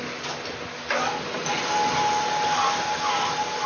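A workshop machine running with a steady mechanical din. About a second in there is a knock, the noise grows louder, and a steady high whine sets in.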